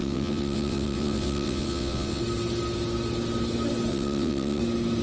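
Hydraulic scrap metal baler running, its motor-driven pump giving a steady hum with a few held tones as the rams move.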